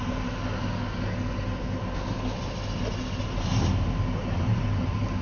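A vehicle engine running steadily, heard as a low, even hum, with a short hiss partway through.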